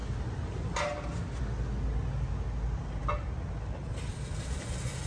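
A machine running with a steady low rumble, with two short sharp knocks, about a second in and just over three seconds in.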